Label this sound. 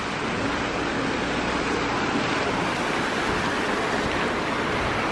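fountain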